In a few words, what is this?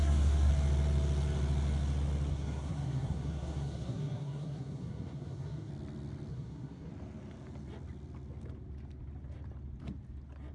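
float plane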